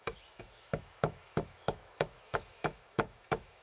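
Stone pestle pounding black peppercorns in a stone mortar: a steady run of short, sharp knocks, about three a second, as the peppercorns are crushed.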